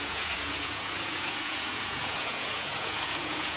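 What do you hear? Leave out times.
N-scale model trains (KATO E231 series and TOMIX 103 series) running over a model truss bridge: a steady, even rattle of small wheels on track with a faint electric motor hum underneath.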